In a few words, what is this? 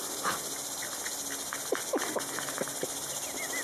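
sprinkler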